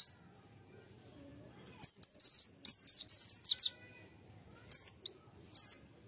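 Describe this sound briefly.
White-eye (pleci) singing: several bursts of rapid, high, downward-slurred chirps, separated by short pauses.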